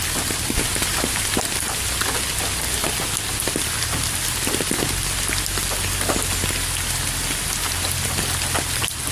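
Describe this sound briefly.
Steady rainfall: an even hiss with many separate drop hits scattered through it, over a low rumble.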